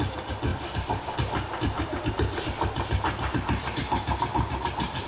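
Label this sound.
thumps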